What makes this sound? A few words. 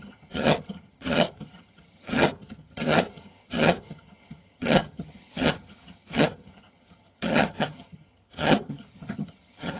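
knife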